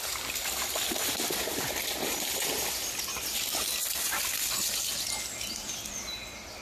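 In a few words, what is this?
dog splashing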